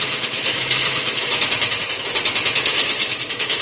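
A rapid, continuous rattle of sharp clicks, many per second. It starts suddenly and holds an even level without a break.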